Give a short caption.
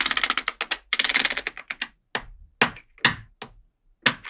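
Small metal magnet balls clicking together.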